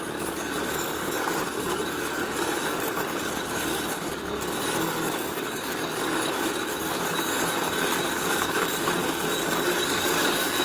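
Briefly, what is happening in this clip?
Small 125 cc quad bike engine running under throttle while riding over snow, its revs rising and falling.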